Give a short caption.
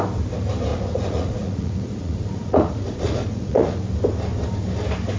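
Chalk drawing on a blackboard wall: faint scraping.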